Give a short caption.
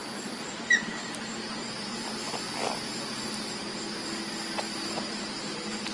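Steady insect chorus.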